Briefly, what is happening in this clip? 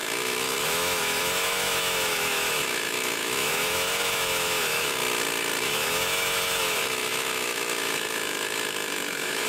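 Miniature Toyan two-cylinder four-stroke model engine with a belt-driven centrifugal supercharger.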